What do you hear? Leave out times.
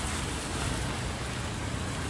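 Street traffic on a rain-wet road: motorbike and car engines running under a steady hiss of tyres on wet asphalt.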